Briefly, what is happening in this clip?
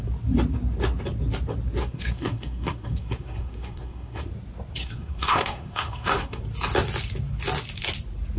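Close-up chewing and crunching of a hand-eaten meal of mutton head meat, rice and greens, with many sharp wet mouth clicks.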